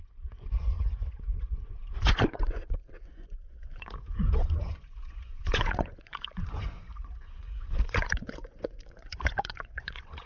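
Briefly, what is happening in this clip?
Seawater splashing and sloshing, with many short, sharp splashes or knocks over a steady low rumble.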